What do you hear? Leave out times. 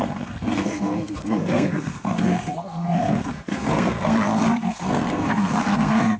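A lion and a tiger fighting, snarling and roaring without a break.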